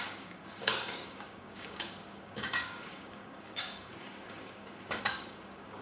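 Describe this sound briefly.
Cutlery clinking against plates: about a dozen separate light clinks at irregular intervals.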